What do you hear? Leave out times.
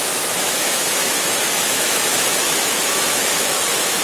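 Waterfall pouring over rocks: a steady rush of falling water.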